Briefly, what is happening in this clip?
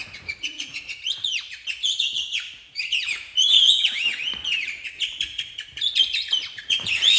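Two clowns imitating birdsong with their own mouths: a long run of rapid high chirps, trills and warbling whistles, broken by short pauses.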